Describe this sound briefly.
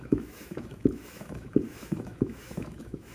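Hot-water pot being pressed on its top to dispense hot water.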